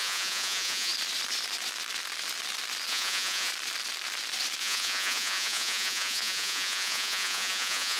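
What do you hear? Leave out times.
Steady typhoon rain falling.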